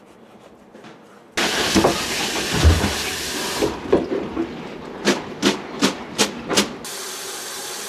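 Kitchen knife cutting thin slices of raw beef on a wooden cutting board, with a run of five quick knocks of the blade on the board about a third of a second apart. Around the cutting, a loud steady hiss starts and stops abruptly twice.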